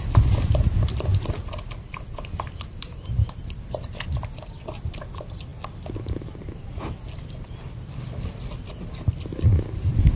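Goat eating sliced squash from a plastic bucket: irregular crunching and chewing clicks.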